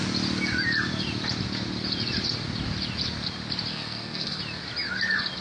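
Small birds chirping faintly now and then, with short sweeping chirps about a second in and again near the end, over a steady low background hum.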